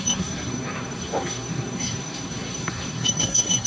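Xiaomi Yi action camera beeping through its clear waterproof case. A quick run of short, high beeps comes right at the start as recording is stopped. A longer, evenly spaced run of about six beeps comes near the end as the camera is switched off.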